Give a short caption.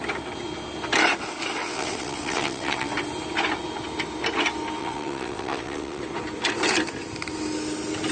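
Backhoe's diesel engine running steadily, with repeated clanks, knocks and scrapes of its steel attachment against the rail, wooden ties and ballast stone.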